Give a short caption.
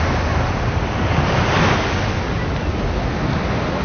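Small waves breaking and washing up a sandy beach.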